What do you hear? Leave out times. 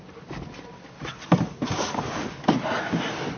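Car door handled.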